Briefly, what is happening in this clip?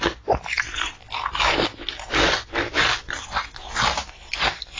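Close-miked crunching and chewing of hard frozen ice balls: a dense, irregular run of crisp crunches as the ice is bitten and ground between the teeth.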